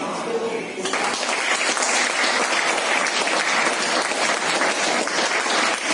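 A small group of people clapping their hands. The clapping starts suddenly about a second in and keeps up steadily.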